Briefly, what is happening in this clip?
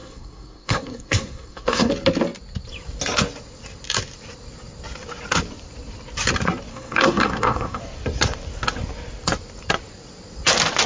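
Bamboo being worked by hand.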